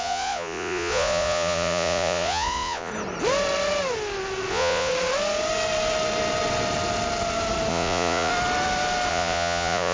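FPV quadcopter's electric motors and propellers whining, heard from the GoPro on the drone itself. The pitch swoops down and up with the throttle as it lifts off, with a sharp climb about two and a half seconds in, then settles into a fairly steady whine in flight.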